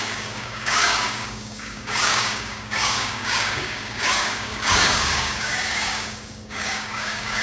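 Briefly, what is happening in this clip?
Electric motor and gear drivetrain of a Wltoys 10428 B2 1:10 4WD RC rock crawler whirring in short, repeated bursts as the throttle is worked on and off.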